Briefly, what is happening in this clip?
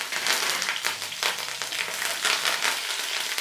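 Fresh curry leaves sizzling and crackling in hot oil, a dense run of small sharp pops that starts abruptly as they hit the oil and eases slightly as it goes on.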